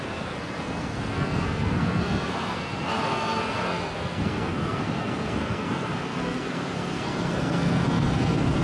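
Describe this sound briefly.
Steady low engine rumble of airport apron noise, with some voices.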